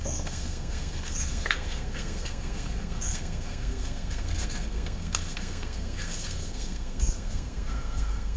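Origami paper rustling and crinkling as hands fold and crease it against a hard floor, with a louder crinkle about two-thirds of the way through. Short high chirps sound every second or two.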